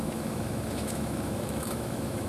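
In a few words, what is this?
cat eating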